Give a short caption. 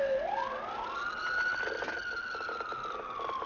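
Police car sirens on wail: the pitch rises quickly.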